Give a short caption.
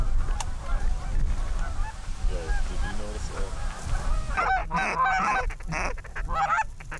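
Geese calling: a distant flock chattering over wind rumbling on the microphone.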